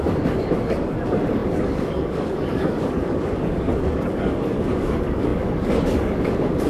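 Subway train running, heard from inside the car: a steady low rumble of wheels and running gear on the rails.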